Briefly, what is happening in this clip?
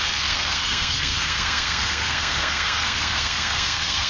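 Sandblasting nozzle blasting abrasive onto the steel tipper body of a dump truck, stripping rust and paint back to bare metal: a loud, steady hiss of compressed air and grit, with a low rumble underneath.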